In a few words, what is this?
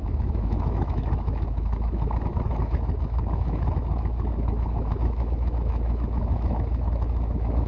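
boat engine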